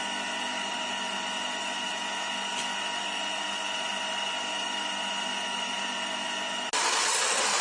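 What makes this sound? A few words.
wood lathe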